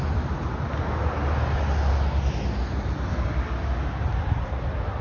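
Steady rumble of highway traffic, with wind buffeting the microphone.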